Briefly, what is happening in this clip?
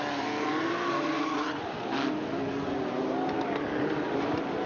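Engines of several racing stock cars running hard, their pitches rising and falling over one another as the cars accelerate, lift and pass one after another.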